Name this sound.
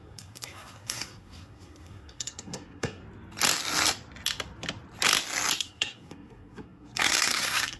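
ratchet wrench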